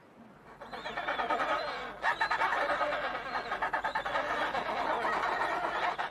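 A group of penguins calling, many overlapping calls in a dense chatter. It starts about half a second in and gets louder about two seconds in.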